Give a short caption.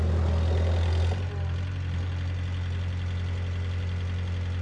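Belle 761 skid-steer loader's engine running as the machine is driven and turned and its loader arms are raised.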